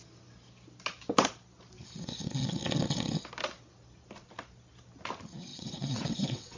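A man snoring in his sleep: three long snores, one about every three seconds, with a brief sharp click between the first two.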